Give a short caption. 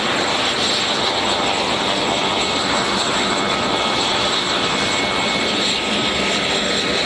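MH-139A Grey Wolf helicopter, a military AW139 with twin Pratt & Whitney PT6C turboshaft engines, running on the ground with its rotors turning as it taxis. It makes a steady high turbine whine over a loud, even rush.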